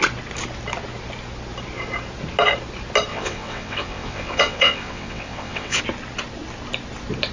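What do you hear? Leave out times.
Close-miked eating: chewing with scattered sharp clicks of a metal fork against a glass bowl and plate, a few louder clinks standing out.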